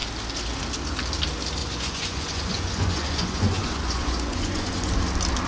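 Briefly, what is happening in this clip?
A motor vehicle passing close by, its engine hum and tyre noise swelling and fading.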